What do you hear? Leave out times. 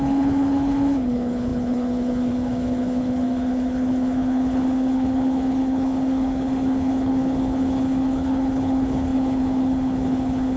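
Honda CB650R inline-four engine running under way at steady road speed.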